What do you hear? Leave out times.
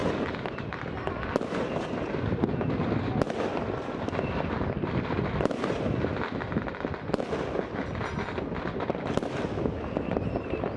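Fireworks and firecrackers going off all across a town.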